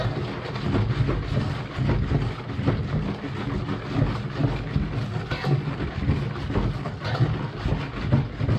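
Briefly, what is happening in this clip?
Wire balloon whisk beating a runny mocha cake batter in a large stainless-steel bowl, the wires rattling and scraping against the metal in a rapid, steady clatter. A short pour of milk into the bowl comes just before the whisking starts.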